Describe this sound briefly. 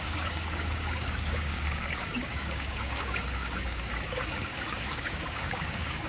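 Shallow rocky creek flowing steadily, water trickling over stones.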